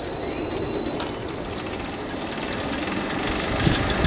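Electric motor of a homemade impact huller starting up and spinning its impeller. A thin high whine rises in steps over the last second or so as the machine gathers speed.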